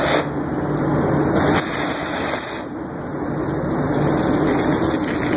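Garden hose spraying water, hosing down a dog cage. The stream's loudness rises and falls, dipping briefly about three seconds in.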